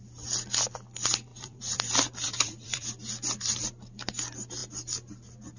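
A peeled wax crayon held sideways, rubbed briskly back and forth over paper laid on a leaf: a quick run of short scratchy strokes, lighter in the second half.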